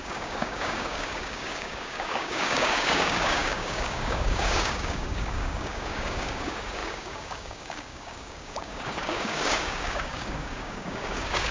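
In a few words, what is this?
boat wake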